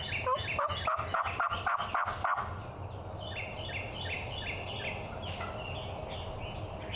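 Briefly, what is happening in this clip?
Wild turkey gobbling repeatedly.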